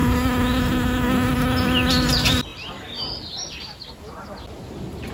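Honeybee buzzing close up, a steady one-pitched hum that cuts off abruptly about two and a half seconds in, leaving faint bird chirps.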